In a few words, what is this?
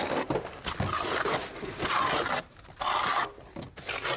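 plastering trowel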